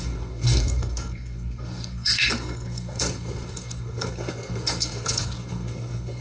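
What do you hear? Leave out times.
Stainless steel colander and metal bowl clinking and rattling as a dog pushes into it with its nose and paws. The knocks are irregular.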